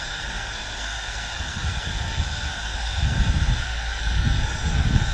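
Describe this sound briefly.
Steady outdoor background hiss with a faint steady hum.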